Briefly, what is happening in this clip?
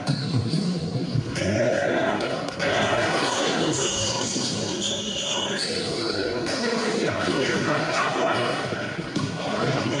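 A basketball being dribbled on a gym floor during play, with voices and echo from a large hall.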